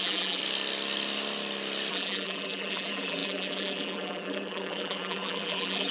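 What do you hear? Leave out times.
Stock John Deere garden tractor's small engine held at full throttle under load while pulling a weight-transfer sled, running at a nearly steady pitch with a hiss over it.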